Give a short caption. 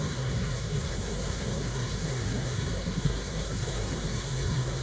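Steady engine and machinery noise with a hiss, from aircraft de-icing on the apron.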